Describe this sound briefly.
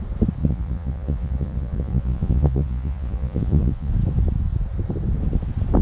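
Wind rumbling on the microphone, with repeated short scrapes and crunches of gloved hands digging in dirt and dead leaves.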